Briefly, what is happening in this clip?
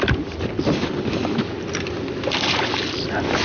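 Water lapping against a bass boat's hull.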